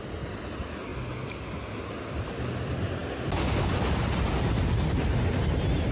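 Small waves washing up on a sandy beach, with wind on the microphone. The sound gets abruptly louder about three and a half seconds in.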